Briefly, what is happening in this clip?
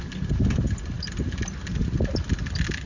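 Wind buffeting the microphone: an uneven low rumble that surges irregularly, with a few faint clicks over it.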